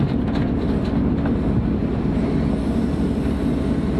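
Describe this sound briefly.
Ponsse Buffalo forwarder's diesel engine running steadily, with short whines coming and going over it and a few sharp knocks.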